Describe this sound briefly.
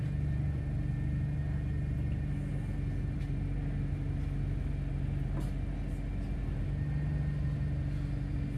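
Bus engine heard from inside the passenger saloon. It revs up as the bus pulls away, dips, revs up again.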